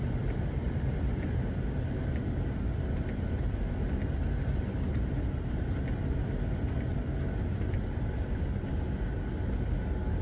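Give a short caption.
Semi truck's diesel engine running with a steady low rumble.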